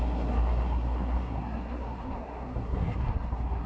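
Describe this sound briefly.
Claas Lexion 420 combine harvester running while its header mows a standing crop for forage.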